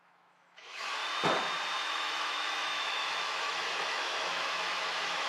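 Cordless drill starting about half a second in and running steadily, driving a self-tapping screw into a sheet-metal plate, with a sharp click shortly after it starts.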